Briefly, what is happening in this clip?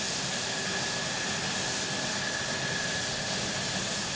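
F-16 fighter's jet engine running at ground idle while taxiing: a steady high turbine whine over rushing exhaust hiss.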